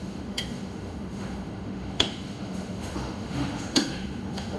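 A metal utensil clinking against a cooking pot three times, each strike ringing briefly, over a steady low hum.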